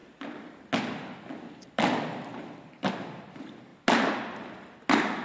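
Marching footsteps of a drill squad in step on a hardwood gym floor: shoes strike the boards in time, a heavy stamp about once a second with lighter steps between. Each strike echoes through the hall.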